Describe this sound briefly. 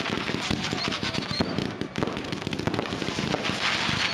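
Fireworks display: a dense, continuous run of rapid bangs and crackles from many shells bursting in quick succession.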